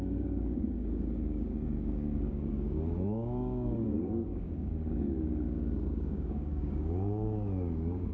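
Superbike engine ticking over at low revs, blipped twice, about three seconds in and again near the end, the revs climbing and dropping straight back each time.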